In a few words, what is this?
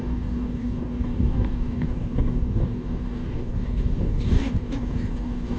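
excavator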